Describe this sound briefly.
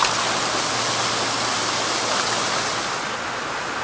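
A dense mass of farmed eels feeding at a block of paste feed, churning the water in a constant wet splashing full of small sharp splashes and crackles.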